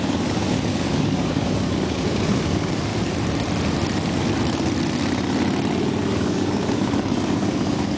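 A long procession of cruiser and touring motorcycles riding past one after another, their engines blending into a loud, steady rumble with no break.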